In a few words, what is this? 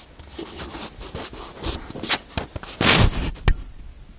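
crackling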